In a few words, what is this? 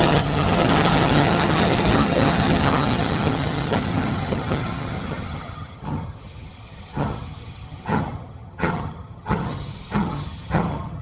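steam locomotive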